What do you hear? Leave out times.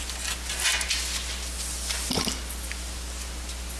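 Scattered light clicks and rustles of offering plates and altar vessels being handled and passed from hand to hand, over a steady low hum of the room.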